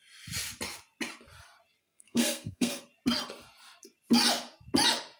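A man coughing: a fit of about eight short, harsh coughs, the later ones louder.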